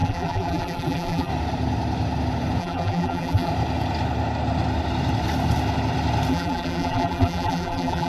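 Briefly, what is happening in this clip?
Kartar 4000 combine harvester running as it cuts wheat, its engine and cutting and threshing machinery heard up close as a dense, loud mechanical noise.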